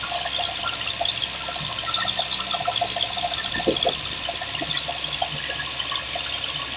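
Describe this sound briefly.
Band sawmill running and sawing timber on a log carriage: a steady hiss.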